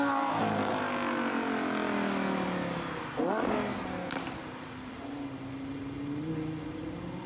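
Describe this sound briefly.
Supercar engines revving and accelerating hard in separate clips.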